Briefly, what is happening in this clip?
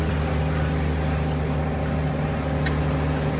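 Cummins N14 inline-six diesel in an International truck pulling on the road, heard from inside the cab as a steady, loud engine drone.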